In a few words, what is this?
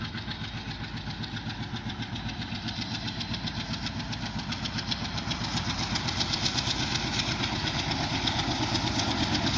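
diesel locomotive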